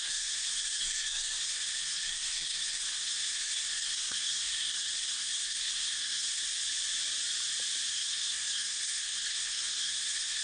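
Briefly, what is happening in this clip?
Steady, high-pitched chorus of insects droning without a break, with a few faint clicks now and then.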